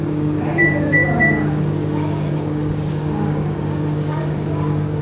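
Microwave oven running with a steady hum. Three short high beeps sound about a second in.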